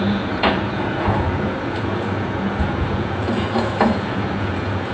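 Kitchen utensils clinking sharply twice near the start and once more about four seconds in, over a steady low hum.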